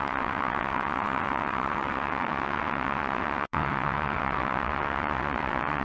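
Steady roar of distant road traffic, with no separate vehicles standing out. About three and a half seconds in, the sound drops out for an instant, and a low steady hum runs under the roar afterwards.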